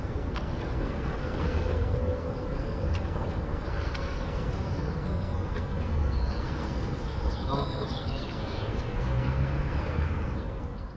Taplow. Bridge over the Thames. - Taplow. Bridge over the Thames
Rowers on the River Thames passing under the railway bridge (The brick bridge was designed by Isambard Kingdom Brunel and is commonly referred to as 'The Sounding Arch' due to its' distinctive echo).